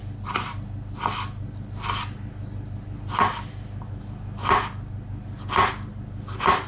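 Knife cutting a tomato: about eight short cutting strokes at uneven intervals, over a steady low hum.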